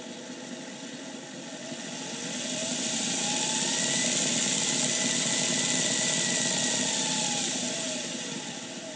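Hornby 0-4-0ST model steam locomotive's electric motor and gears running on rolling-road rollers, a mechanical whine that rises in pitch and loudness as it speeds up, holds through the middle, then drops away as it slows near the end.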